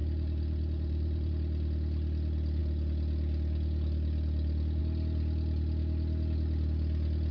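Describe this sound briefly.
1994 Nissan Sentra's GA16DE 1.6-litre four-cylinder engine idling steadily with no exhaust fitted: open manifold, running straight out of the header with no muffler or resonator.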